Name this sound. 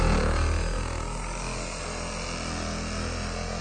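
engine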